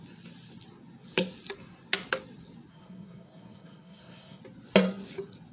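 A plastic spatula scraping and knocking against the stainless steel bowl of an electric meat chopper while scooping out minced meat: a few sharp knocks in two clusters, about one and a half seconds in and again near the end.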